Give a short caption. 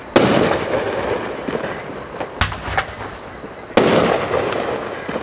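Nine-shot consumer fireworks cake firing its shots in sequence.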